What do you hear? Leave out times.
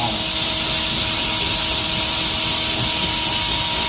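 Portable carpet spot cleaner running, its suction motor giving a steady whine under a loud hiss as the hand tool is worked over a rug.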